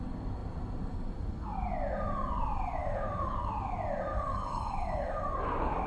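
Steady low rumble of a steelmill converter hall, with a warning siren starting about one and a half seconds in: a falling tone repeated about once a second.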